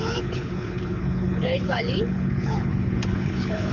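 A car driving along, heard from inside the cabin: a steady low engine and road hum.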